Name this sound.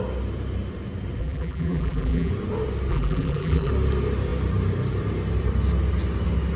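vehicle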